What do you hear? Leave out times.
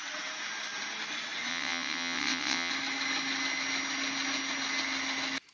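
Cordless drill driving a step bit through the metal rail of a shade to open a cable hole.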